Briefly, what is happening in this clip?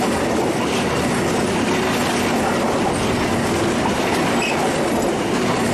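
Fully loaded intermodal freight wagons carrying semi-trailers rolling past close by: a loud, steady rumble and rattle of steel wheels on the rails.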